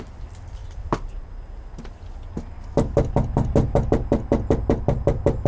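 A few scattered clicks, then, about two and a half seconds in, rapid, even knocking on a house's front door, about six or seven knocks a second.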